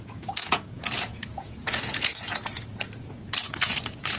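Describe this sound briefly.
Cooked razor clam shells clattering into a stainless steel bowl as they are ladled out of a pan, with a metal ladle clinking and scraping; a run of irregular clicks and clinks.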